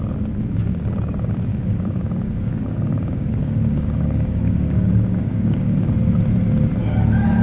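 Steady low purring from a mother cat and her nursing kittens while the kittens suckle. A faint higher-pitched tone comes in near the end.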